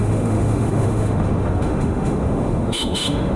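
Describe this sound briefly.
Wind rushing hard on the microphone while riding a Bajaj Pulsar NS160 motorcycle, its engine droning steadily underneath.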